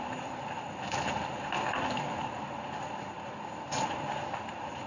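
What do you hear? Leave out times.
Fibrous husk of a mature coconut being pried and torn off by hand, in short irregular bursts of ripping.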